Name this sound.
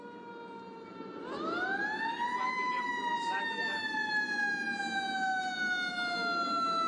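siren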